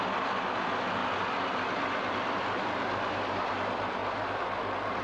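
Diesel engine of the Silver City Comet power car DP 101 idling while the train stands, a steady hissing engine noise with a low hum underneath.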